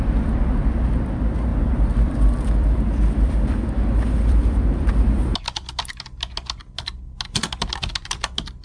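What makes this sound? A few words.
computer keyboard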